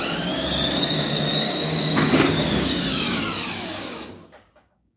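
Battery-powered ride-on toy jeep's electric drive motors and gearboxes whining as it drives, the pitch rising as it speeds up and falling as it slows and stops about four and a half seconds in. A single knock about two seconds in.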